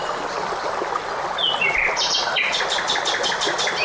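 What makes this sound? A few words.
bird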